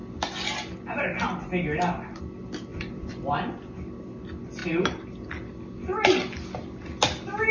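A metal spoon clinking and scraping on a ceramic plate while someone eats rice, a handful of short sharp clicks, the loudest two near the end. Short snatches of voice or babble come between them, with no clear words.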